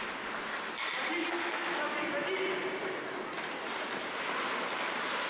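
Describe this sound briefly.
Ice hockey play: skate blades scraping and carving the ice, with scattered clicks and clatter of sticks and puck. Faint voices from the rink are heard under it.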